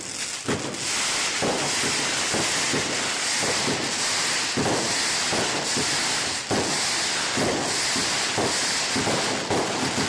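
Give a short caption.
Fireworks going off.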